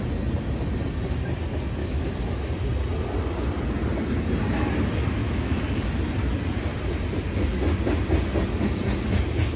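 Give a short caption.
Loaded tank cars of a freight train rolling past close by: a steady rumble of steel wheels with clickety-clack over the rail joints and scattered sharp high clicks and squeaks from the wheels and couplers.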